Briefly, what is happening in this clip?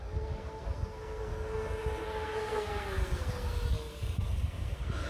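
Radio-controlled speedboat's motor whining steadily as the boat runs across the pond.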